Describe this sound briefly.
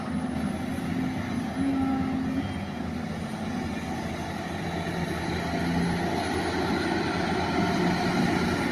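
Zoomlion ZE550EK-10 large crawler excavator's diesel engine running steadily under load while it digs, its note stepping up and down as the boom and bucket work.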